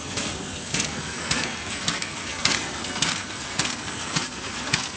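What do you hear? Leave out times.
Kraft paper bag making machine running.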